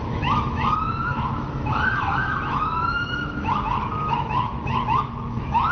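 Emergency vehicle siren sounding over the rumble of city traffic, cycling through quick rising yelps with a few longer rising-and-falling wails mixed in.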